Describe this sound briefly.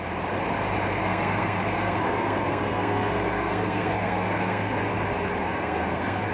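Steady rumble of vehicle engines and traffic, with a low hum that shifts pitch slightly.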